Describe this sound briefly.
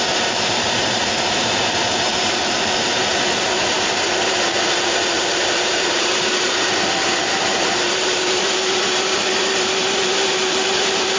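Power saw running steadily, cutting a blank from a block of aluminium.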